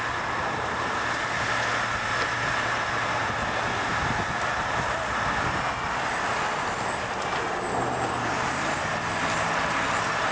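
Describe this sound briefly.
Heavy-duty wrecker's diesel engine running steadily under load, with a high, steady whine over it, as its cables pull an overturned dump truck back onto its wheels.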